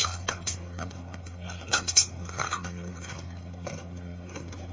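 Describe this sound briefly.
Dry lumps of edible clay bitten and chewed.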